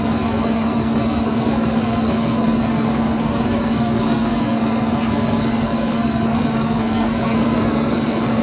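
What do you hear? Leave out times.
CNC lathe running with a steady machine hum as its spindle turns a metal bar.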